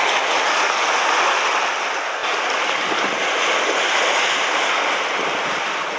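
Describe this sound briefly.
Sea surf breaking and washing over shore rocks, a steady rushing noise.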